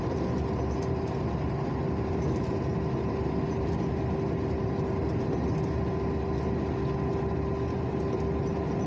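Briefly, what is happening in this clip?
A motor vehicle driving on a highway: steady engine and road noise.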